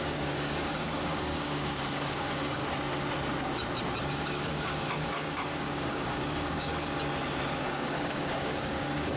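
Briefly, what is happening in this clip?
Heavy diesel engine of a working excavator running steadily, with a dense, rapid clatter over it.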